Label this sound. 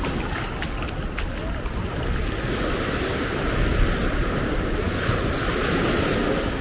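ocean waves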